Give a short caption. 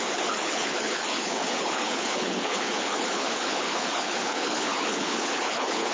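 Industrial band saw cutting lengthwise through a log, with the mill's feed rollers running: a steady, loud, hissing saw noise with a few light knocks.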